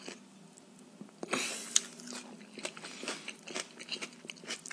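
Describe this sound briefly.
Close-miked chewing and mouth sounds of a man eating rice noodles, with scattered short clicks of a fork against the plate as he twirls more noodles.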